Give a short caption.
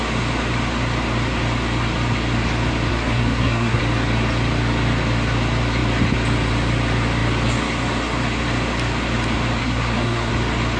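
A steady low hum with several fixed pitches, running unchanged, with no speech audible.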